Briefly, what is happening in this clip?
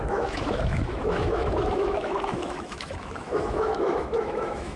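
Short animal calls in several bouts over a steady wind rumble on the microphone and kayak paddling.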